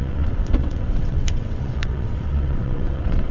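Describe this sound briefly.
A car's engine and road noise rumble steadily while driving, with scattered light clicks.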